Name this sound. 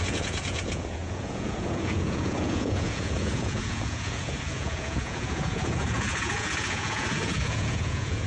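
street noise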